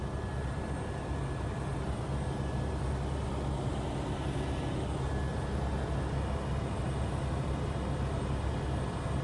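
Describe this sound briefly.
Helicopter in flight, heard from inside the cabin: a loud, steady low rumble of rotor and engine with a thin high turbine whine over it.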